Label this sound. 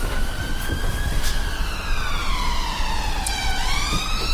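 siren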